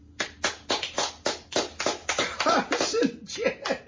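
Hands clapping in applause, sharp claps about three to four a second starting just under half a second in, with laughter joining in the second half.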